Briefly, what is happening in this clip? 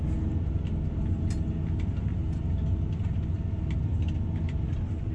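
Tractor engine running at a steady speed while working a field, a constant deep drone with faint ticks and rattles over it.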